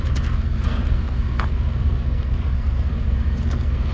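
A vehicle engine idling steadily, with a few light clicks near the start and again about one and a half seconds in.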